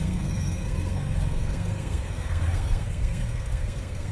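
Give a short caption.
Portable air compressor running with a steady low hum, pumping air to the tyre while it is being inflated.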